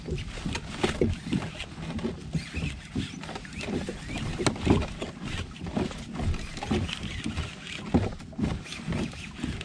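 Water splashing and lapping against a moving kayak's hull in a quick, irregular run of small splashes and knocks.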